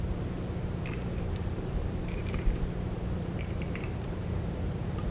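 Needle-nose pliers clicking and scraping on stranded copper wire as two stripped wire ends are twisted together, with a sharper, louder click near the end, over a steady low hum.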